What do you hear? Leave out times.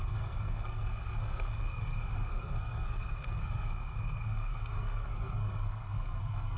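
Motorcycle engine running under way, heard through heavy wind rush on a bike-mounted camera's microphone.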